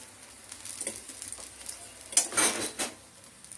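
Metal fork scraping and clinking against a stainless-steel frying pan as fried eggplant slices are lifted out. The loudest run of scrapes comes a little over halfway through.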